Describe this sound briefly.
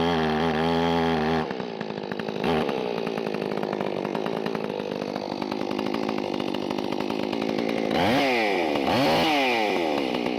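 Two-stroke gas chainsaw, freshly cleaned and reassembled, being test-run.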